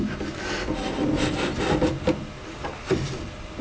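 Cedar bench panel sliding and scraping over the sandbox's wooden top boards as it is shifted into place, with a few light wooden knocks in the second half.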